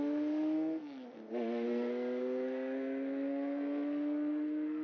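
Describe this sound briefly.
Classic Porsche 911 rally car's air-cooled flat-six accelerating hard away.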